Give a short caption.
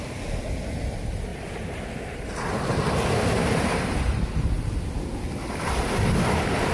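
Ocean surf breaking and washing up a sandy beach.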